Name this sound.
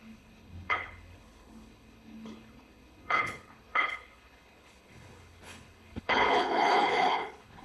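spoon and plate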